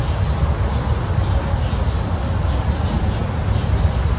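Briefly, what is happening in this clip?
A continuous high-pitched insect chorus buzzing steadily, with a low rumble underneath.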